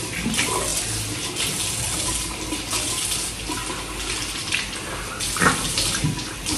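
Bathroom tap running into a sink, with splashes as water is scooped up to rinse the alum off the face after shaving; the splashes come thicker near the end.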